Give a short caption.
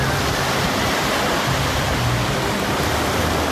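Steady rush of ocean surf and wind, with a faint low hum coming and going underneath.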